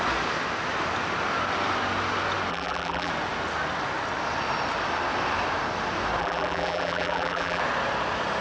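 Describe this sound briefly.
City street traffic: cars and motor scooters driving past, with a continuous road noise.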